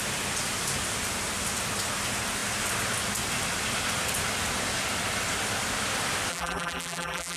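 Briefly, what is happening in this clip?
Heavy rain falling steadily, an even hiss, with occasional sharp drop impacts close by.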